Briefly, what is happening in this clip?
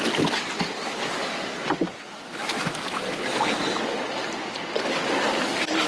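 Steady rush of water and air around a bass boat pulled up at the shore, with a few short knocks from people stepping and handling gear on its carpeted deck.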